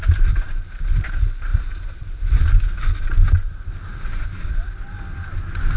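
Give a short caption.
Downhill mountain bike running fast over rough trail: uneven rumbling and thumping from the bike over bumps, with a few sharp knocks, under wind rushing across the helmet-mounted camera's microphone.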